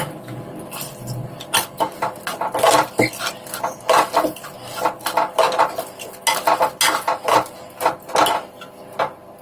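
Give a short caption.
Spoon clinking and scraping against the inside of a pressure cooker in irregular knocks as ragi flour is stirred into mashed cooked rice.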